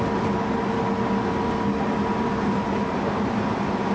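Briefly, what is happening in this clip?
Interior running sound of a Tobu 20050 series electric train car with GTO-thyristor VVVF inverter traction gear, travelling at speed. Steady rumble of the car on the track, with a faint steady two-note hum.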